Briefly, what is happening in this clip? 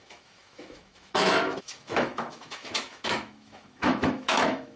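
Metal table saw stand with plywood side panels knocking and clattering as it is lifted out of a trailer bed and set down on a wooden base.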